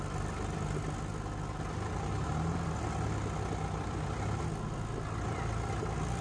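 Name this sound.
engine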